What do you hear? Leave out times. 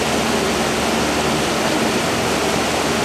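Steady rushing noise, even and unbroken.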